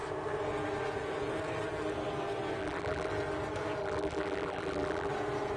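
Porsche 911 GT3 Cup race cars at racing speed past the track, their flat-six engines running loud. Several engine notes overlap, their pitch drifting up and down as the cars go by.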